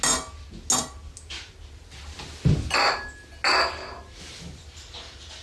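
Kitchenware being handled: a wooden spoon and a stainless steel mixing bowl knocking and scraping on a wooden cutting board in several short separate sounds, the loudest a heavy thud just under two and a half seconds in.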